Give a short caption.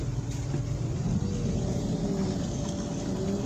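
Car engine and road rumble heard from inside the cabin while driving slowly, steady throughout, with a faint tone slowly wavering up and down above it.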